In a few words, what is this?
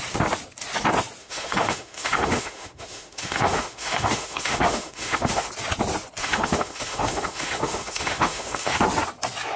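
book pages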